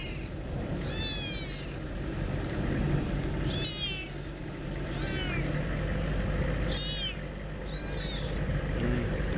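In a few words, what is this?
kitten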